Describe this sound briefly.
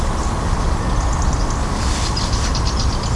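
Small birds chirping.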